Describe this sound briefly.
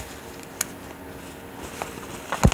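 Handling noises as a plastic baby doll is changed by hand: rustling and scraping of doll clothes with scattered small clicks and knocks, and two louder thumps.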